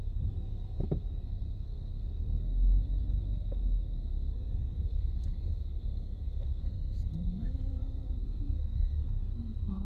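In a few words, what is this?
car interior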